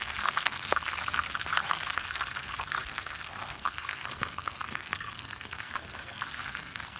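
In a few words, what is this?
frying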